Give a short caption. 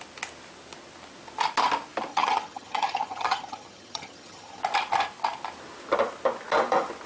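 Plastic parts of a toy vacuum cleaner being handled: its hollow plastic wand tubes and nozzle fittings clicking, tapping and rattling as they are pushed together.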